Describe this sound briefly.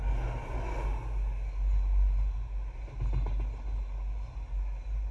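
Tank-wagon freight train passing right beside the rails.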